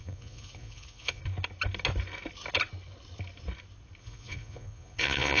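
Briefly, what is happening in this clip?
Handling noise from a camera mounted on an airsoft rifle: irregular knocks, scrapes and rattles with dull thumps, mixed with rustling steps in dry leaves and grass. It comes in several busy bursts with quieter gaps between.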